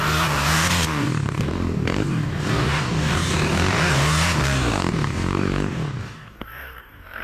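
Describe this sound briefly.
Racing ATVs passing one after another, three in all, each engine revving up and down with the throttle through a turn. The sound swells in as each quad nears and fades before the next one arrives.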